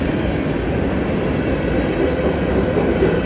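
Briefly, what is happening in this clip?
Freight train's covered hopper cars and an autorack rolling past close by: a steady rumble of steel wheels on rail, with clacking over rail joints and a few brief high wheel squeals.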